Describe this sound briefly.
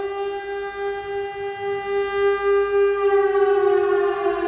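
A single long siren-like wail.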